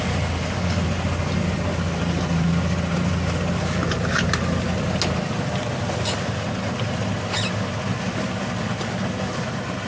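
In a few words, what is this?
boat engine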